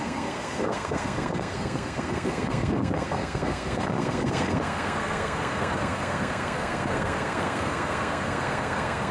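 Aircraft carrier flight-deck noise: irregular gusts of wind buffeting the microphone over a steady mechanical drone. About four and a half seconds in it switches abruptly to an even, steady drone with a faint high whine.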